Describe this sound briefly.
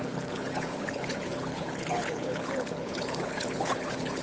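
Water lapping against a small fishing boat over a steady low hum.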